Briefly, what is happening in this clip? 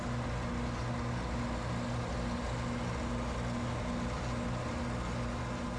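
Heavy diesel farm-machinery engine running steadily.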